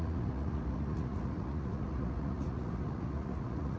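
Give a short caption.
Airliner cabin noise in flight: a steady low rumble of jet engines and rushing air. A few faint light clicks sound over it.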